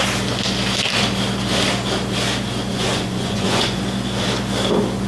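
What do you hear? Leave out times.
Scattered light clicks and taps of hands working pasta dough on a tabletop, over a steady low electrical hum.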